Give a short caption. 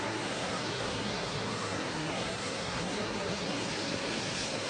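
Dash 8-300 turboprop airliner taxiing, its two turboprop engines and propellers running.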